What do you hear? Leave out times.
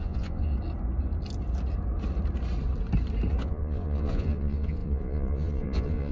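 A person chewing and handling a crinkly paper fast-food bag while eating fries and a burger, with many small scrapes and crunches over a steady low rumble.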